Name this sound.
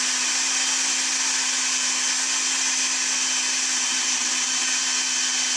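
blender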